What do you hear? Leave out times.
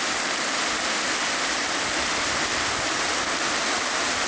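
Heavy rain pouring steadily: a dense, even hiss that holds without a break.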